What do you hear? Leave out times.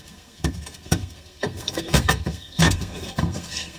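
Car scissor jack being handled and wound open by hand.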